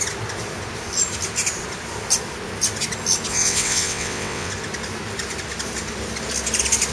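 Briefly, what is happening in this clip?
Hummingbirds at feeders: the buzzing hum of their wings, with many short, high chips and squeaks scattered throughout.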